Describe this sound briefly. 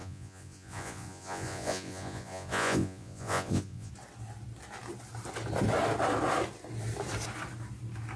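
Hands handling and lacing leather by hand: rustling and rubbing of leather as the pieces are worked and laces are pulled through, with scattered sharp clicks and knocks on the workbench.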